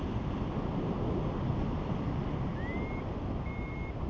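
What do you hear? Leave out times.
Steady wind rushing over the microphone of a paraglider in flight, with a variometer sounding several runs of short high beeps that rise and fall in pitch, the climb tone that signals the wing is rising in lift.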